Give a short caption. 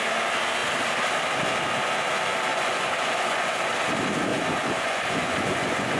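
Bandit stump grinder's engine running hard while its toothed cutter wheel grinds into a tree stump.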